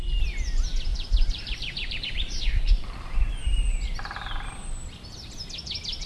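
Birds singing at a lakeside: two rapid runs of short, sharp, falling notes, with thin whistles and a brief buzzy call between them, over a low steady rumble of background noise.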